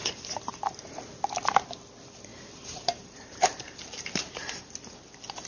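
A dog gnawing on an elk antler chew held in a hand: irregular hard clicks and scrapes of teeth on the antler.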